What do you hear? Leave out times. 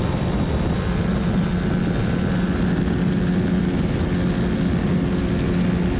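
Racing motorcycle engine running hard at a steady high pitch, with a dense rush of wind and road noise.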